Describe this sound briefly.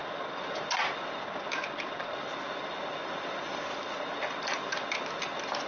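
Scattered light clicks and ticks of a small screwdriver backing out the screws that hold the hard-drive caddy in an Alienware M18x R2 laptop.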